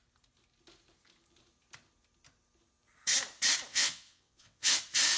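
A few light clicks as the starter's through bolts are set in by hand. Then a handheld power driver with a socket extension runs in short bursts, three quick ones and then a longer one near the end, spinning the bolts into the starter housing.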